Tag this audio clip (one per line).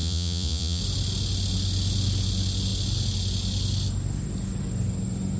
Cicadas
Peaceful
Real